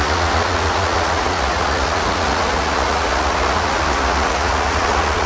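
Fast-flowing river rushing over rocky riffles: a steady, even wash of water noise with a low steady rumble under it.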